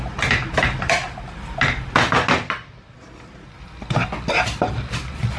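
Kitchenware clattering as a frying pan is lifted and tipped over a ceramic serving dish: a series of sharp knocks, loudest about one and a half seconds in, then a short lull before more knocks.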